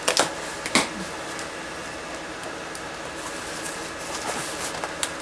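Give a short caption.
Cardboard shipping box being opened by hand: scattered crackles, taps and scrapes as the packing tape is cut and peeled and the flaps are pried up. A steady hum runs underneath.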